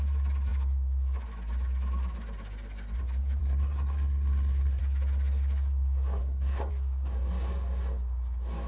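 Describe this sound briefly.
Woodland Mills HM130 portable band sawmill running, its engine a steady low drone under the band blade sawing through air-dried softwood.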